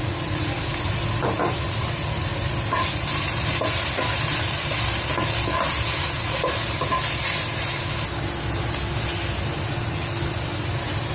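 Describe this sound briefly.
Minced meat sizzling as it fries in a frying pan, with the steady hiss of the frying broken by irregular clicks and scrapes of utensils stirring against the pan.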